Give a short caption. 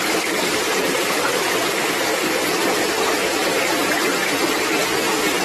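A small stream's water running and trickling steadily.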